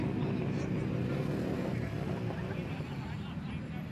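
Low steady rumble of idling motorcycle engines, slowly fading, under the indistinct chatter of a crowd.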